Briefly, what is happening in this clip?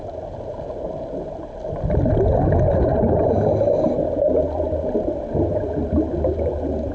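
A scuba diver's regulator heard underwater, its exhaled bubbles gurgling.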